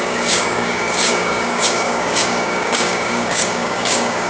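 Rhythmic swishing strokes, about two a second, over a faint steady hum.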